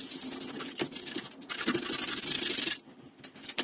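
A cloth rag rubbed back and forth over a sheet of vegetable-tanned leather, a scratchy rubbing that turns faster and louder about two seconds in, then stops about three seconds in.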